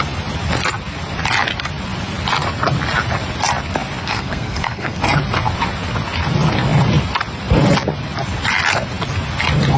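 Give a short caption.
Giant panda biting and chewing raw carrot: a quick run of loud, irregular crunches.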